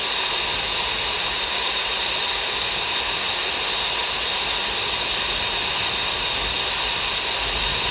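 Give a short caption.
Steady static hiss from a C. Crane Skywave SSB 2 portable radio tuned to the 124.100 MHz air band, with no voice on the frequency.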